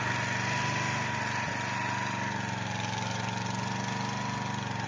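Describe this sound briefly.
Small engine of a two-wheel walking tractor running steadily while it pulls a mouldboard plough through soil, its pitch wavering slowly under the changing load.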